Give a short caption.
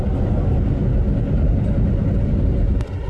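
Loud, steady low rumble of road and wind noise from a truck moving at highway speed.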